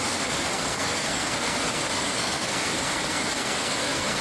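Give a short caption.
Water running and splashing down the rocks beneath an ice fall, a steady rush with no breaks.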